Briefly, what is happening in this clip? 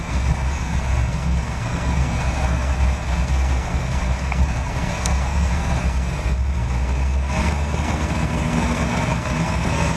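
A small airplane's engine running steadily, with wind rushing past the camera mounted under the fuselage, through the low approach and onto the landing roll.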